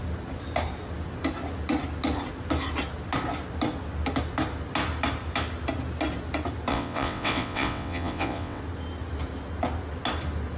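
Steel slotted spoon knocking and scraping against a frying pan as thick masala paste is stirred and roasted: a run of sharp clicks, about two or three a second, that stops about eight seconds in, then two more knocks near the end.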